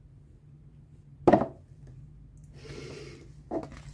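Cardboard study-card boxes being handled and set down on a wooden floor: a sharp knock about one and a half seconds in, then a soft rustle and another short knock near the end.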